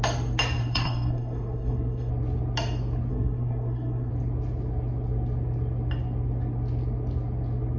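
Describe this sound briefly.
Metal spoon clinking against a glass bowl while noodles are stirred.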